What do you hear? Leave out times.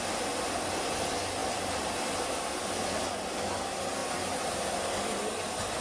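ATC CNC wood router running and routing a wood panel: a loud, steady machine noise with a held whine.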